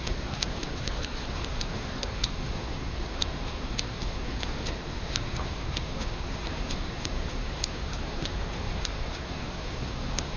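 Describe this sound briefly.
Scissors snipping hair.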